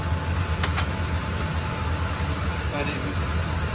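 Steady low hum of a laminar flow hood's blower fan, with a light click of glass about a second in as a jar is handled.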